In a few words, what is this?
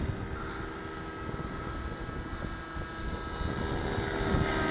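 RC helicopter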